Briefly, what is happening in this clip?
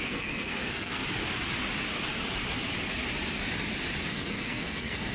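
Steady rush of a fast-flowing river running over shallow riffles, a constant noise without breaks.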